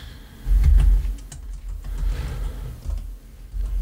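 Computer keyboard typing: scattered light key clicks as a parameter name is typed in, with a low rumble about a second in.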